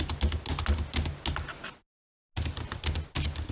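Rapid keystrokes on a computer keyboard typing a line of code. The clicking breaks off into dead silence for about half a second past the middle, then resumes.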